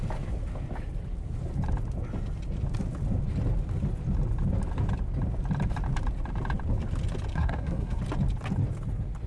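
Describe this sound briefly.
Vehicle driving slowly up a rough, rocky dirt track, heard from inside the cabin: engine and tyre rumble with frequent knocks and rattles as it jolts over the rocks.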